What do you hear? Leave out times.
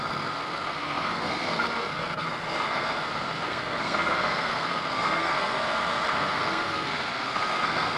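Truck engine running steadily.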